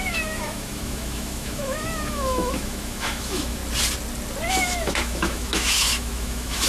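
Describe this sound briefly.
Domestic cat meowing again and again, about ten short calls that rise and fall in pitch. Between the meows come crackly rasps as a sticky lint roller is rolled over its fur.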